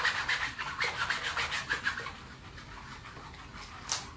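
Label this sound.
whiteboard eraser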